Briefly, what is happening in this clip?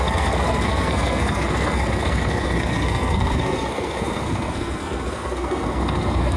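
Volvo VE D12 12-litre inline-six diesel engine of a tandem-axle truck idling steadily, with two short dips in level.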